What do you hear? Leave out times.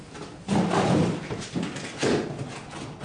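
Cardboard packaging and plastic wrapping rustling and crinkling by hand while a blender jar is unpacked, with irregular knocks and scrapes throughout.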